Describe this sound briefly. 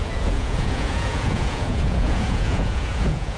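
Loaded bauxite gondola wagons of a freight train rolling past close by: a steady rumble and clatter of steel wheels on the rails.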